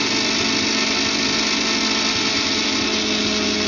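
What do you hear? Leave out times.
Electric mixer grinder running steadily at full speed, dry-grinding poppy seeds in its stainless steel jar: a constant high motor whine.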